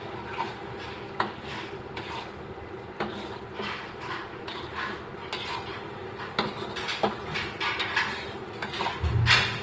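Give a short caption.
Metal spatula stirring and scraping in a wok of chili, sugar and oil paste frying over a steady sizzle.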